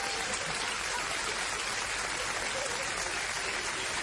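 Audience applauding steadily, a dense even clatter of many hands clapping.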